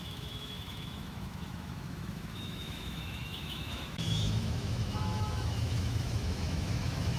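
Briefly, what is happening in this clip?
Road traffic with car horns honking.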